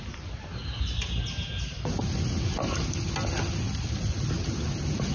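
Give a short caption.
Sliced pork and onion stir-frying in a pan over a wood fire.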